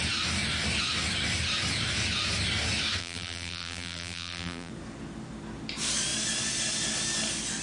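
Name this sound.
toy motor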